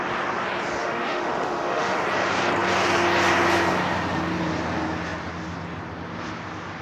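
A passing engine swells to its loudest about three seconds in and then fades away. Its steady hum drops slightly in pitch as it goes by.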